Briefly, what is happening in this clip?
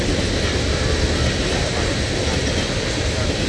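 Norfolk Southern freight train's tank cars rolling past, a steady low rumble of wheels on rail.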